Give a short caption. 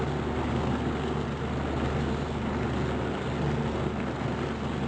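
Mainca CM-41 bowl cutter running, its bowl turning and knives chopping through meat emulsion.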